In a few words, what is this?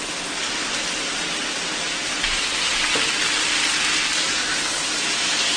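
frying pan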